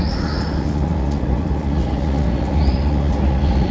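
Steady low outdoor rumble, with a few short, faint high chirps: three quick ones at the start and two more about three seconds in.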